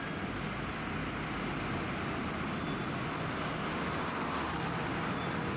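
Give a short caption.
Road traffic: vehicles pass one after another, swelling and fading.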